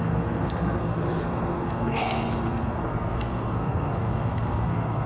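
Crickets trilling: one steady, unbroken high note, over a low steady hum and a few faint clicks.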